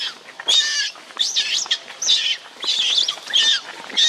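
Baby macaque screaming in distress: about eight short, shrill calls in quick succession, each a sweeping squeal, roughly two a second.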